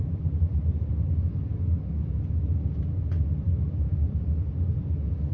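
A steady low rumble or hum, with a faint tick about three and a half seconds in.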